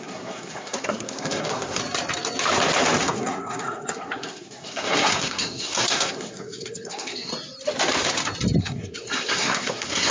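Domestic pigeons cooing in a loft, with three short rustling bursts, about 2.6, 6 and 8 seconds in, from a bird being handled and set on a perch.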